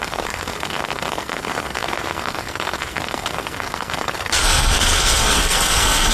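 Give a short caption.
Steady rain falling on open lake water.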